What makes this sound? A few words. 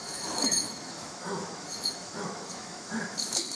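chain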